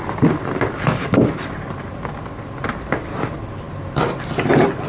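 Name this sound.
foil pouch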